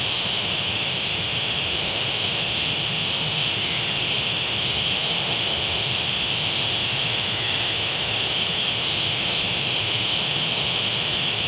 Field Recording in Denia. Crickets and windy day
Sound hunter from Valencia, Spain
nature, summer, pines, field-recording, crickets, ambient, birds, chicharras, fire-crackers